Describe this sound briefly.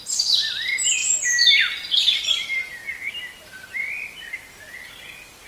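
Songbirds singing.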